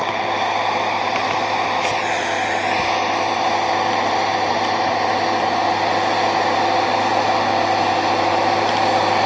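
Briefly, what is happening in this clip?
John Deere 6910 tractor's six-cylinder diesel engine working steadily under load, pulling a power harrow and combination drill. It gets a little louder as the tractor comes closer.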